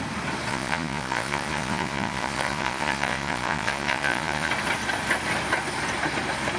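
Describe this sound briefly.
Shantui DH17 crawler bulldozer's diesel engine running under load, with its steel tracks clanking and rock crunching as it pushes broken stone.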